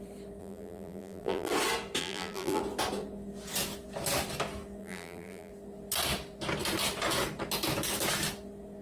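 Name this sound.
fry basket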